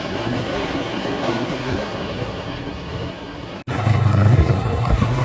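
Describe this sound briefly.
Motorcycle engine running while riding, with wind buffeting the microphone.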